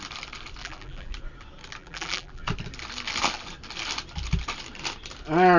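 Foil trading-card pack wrappers crinkling and tearing as packs are ripped open by hand, in a string of short, irregular bursts.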